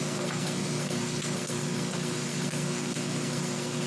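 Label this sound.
lock pick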